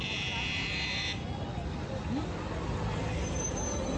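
A loud buzzing tone starts just after the beginning and lasts about a second, over steady street noise.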